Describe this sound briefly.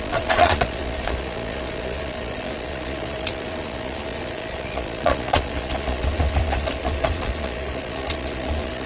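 Scattered sharp clicks and light knocks of plastic and metal being handled as a laptop's DVD drive is fitted into its bay and a tiny screw is driven into the plastic base with a small jeweller's screwdriver, over a steady background hum.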